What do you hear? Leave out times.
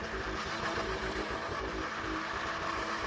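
BMW E30 316's four-cylinder engine held at steady high revs during a burnout, its rear tyres spinning in place on the asphalt with a dense hiss of tyre noise.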